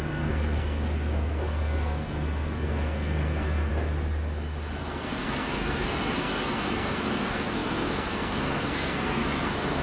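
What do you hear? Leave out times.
MEDHA-rake electric multiple-unit local train rolling along the platform as it slows into its terminal station.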